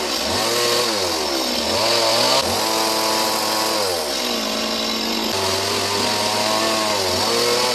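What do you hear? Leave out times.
Chainsaw carving a wooden log, its engine revving up and dropping back over and over.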